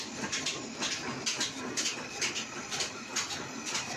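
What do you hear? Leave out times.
Old black 'desi' slow-speed diesel engine running steadily.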